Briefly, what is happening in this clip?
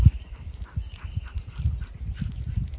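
A dog panting.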